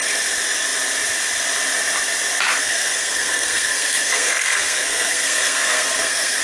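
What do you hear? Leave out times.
Giraud powered case trimmer running with a steady whir from its electric motor and belt-driven carbide cutter. A few brief louder clicks and scrapes come as a rifle brass case is pushed down onto the cutter, which trims the case and chamfers the neck inside and out.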